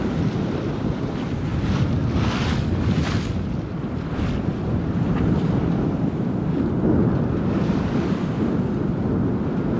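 Strong wind buffeting the microphone over the rush of water along a sailing yacht's hull as it sails upwind in fresh wind. A few splashes of spray rise above it, the biggest about one and a half to three seconds in.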